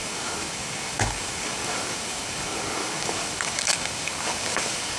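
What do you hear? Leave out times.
Hands handling a split green bamboo tube on stones: scattered sharp clicks and knocks of bamboo.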